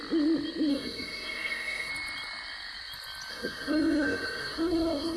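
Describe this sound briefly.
Owl hooting: two runs of short, arching hoots.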